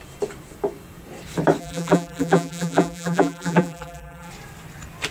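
Wooden rolling pin rolling flatbread dough on a marble board: a quick run of about eight knocks and rubs at roughly four a second as the pin is worked back and forth, starting about one and a half seconds in, with a single tap later.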